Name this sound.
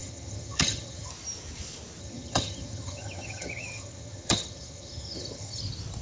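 pickaxe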